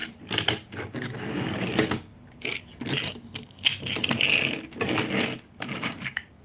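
Plastic toy train pieces being handled and coupled: a motorized Thomas & Friends engine and its two coaches clicking and clattering together irregularly as their plastic hook couplers are fitted, stopping a little before the end.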